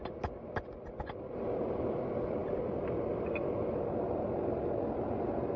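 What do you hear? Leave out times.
Hand hammer striking hot steel on an anvil in several runs of quick blows, over a steady roaring noise.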